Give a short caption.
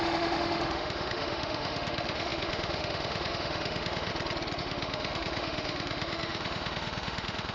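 Briggs & Stratton single-cylinder engine on a Bolens Mulcher push mower running steadily on kerosene after a warm start.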